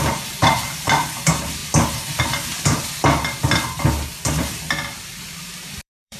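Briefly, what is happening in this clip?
Chicken pieces sizzling in a stainless steel wok over a gas flame.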